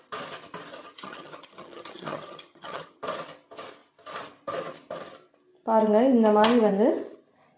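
Dark chocolate rubbed against a stainless-steel box grater, a run of short rasping strokes at about two a second that stop after about five seconds. A woman's voice follows briefly near the end.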